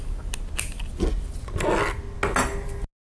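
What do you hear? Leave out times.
Small metal parts and hand tools clicking and clinking on a tabletop as a motor and slipper-clutch assembly is taken apart with pliers.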